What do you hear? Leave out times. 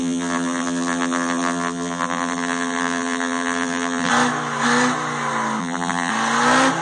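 Detroit Diesel 4-71 two-stroke four-cylinder diesel engine running just after being started, after years of sitting. It is revved up in short blips again and again, dropping back to a steady idle between them.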